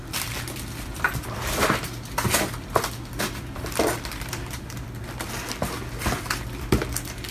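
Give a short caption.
Scattered rustling and crinkling of plastic-packaged scrapbook stickers and embellishments being handled, with light irregular taps.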